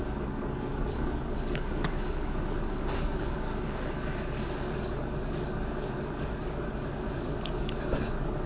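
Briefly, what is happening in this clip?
Mercedes-Benz Citaro city bus's rear-mounted engine idling steadily with the bus standing still.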